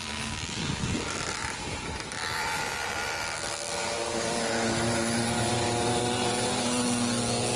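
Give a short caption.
Small two-stroke engines of racing motorized bicycles and mopeds, several at once, revving up and down as riders pass, getting louder and fading away.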